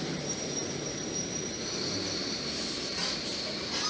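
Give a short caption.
Mercedes-Benz OF-1724 Bluetec 5 bus's diesel engine pulling steadily at road speed, heard from inside the bus.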